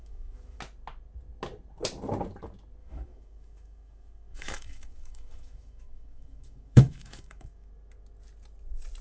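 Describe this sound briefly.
Kitchen preparation sounds: scattered sharp knocks and clicks of utensils and containers, with short scraping or rustling stretches.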